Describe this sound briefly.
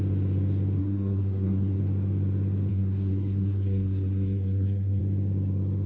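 Diesel tractor engines working hard under ploughing load.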